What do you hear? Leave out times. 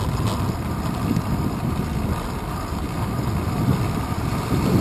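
Riding noise picked up by a camera mounted on a bicycle's handlebars: a continuous rumble of road, wind and passing city traffic.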